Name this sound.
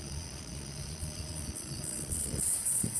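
insects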